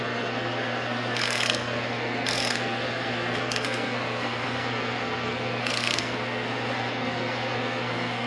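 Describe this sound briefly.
Torque wrench set to 45 foot-pounds clicking as the connecting-rod cap bolts of a 5.7 Vortec V8 reach torque. There are about eight sharp clicks at irregular intervals, heard over a steady hum.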